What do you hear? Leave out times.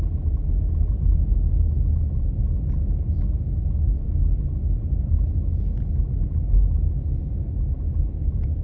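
Car driving: a steady low rumble of road and engine noise, with a few brief clicks or knocks.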